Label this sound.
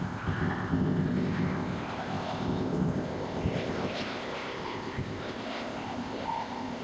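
wind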